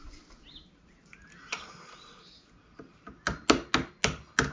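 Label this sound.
hammer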